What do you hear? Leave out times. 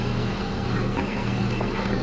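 A steady low hum in a quiet room, with a few faint ticks.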